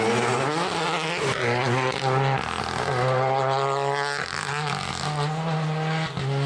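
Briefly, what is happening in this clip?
Rally cars at full effort on a closed special stage: engines revving hard and climbing through the gears, the pitch dropping at each shift and coming off for braking, with some tyre squeal.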